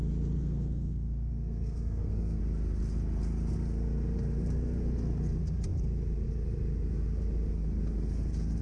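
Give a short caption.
Polaris RZR side-by-side's engine pulling steadily at low revs, heard from inside the cab, its pitch drifting up and down with the throttle.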